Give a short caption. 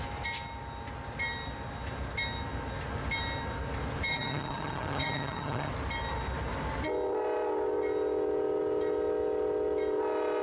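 Amtrak GE Genesis diesel locomotives pulling a passenger train past at low speed, their engines rumbling.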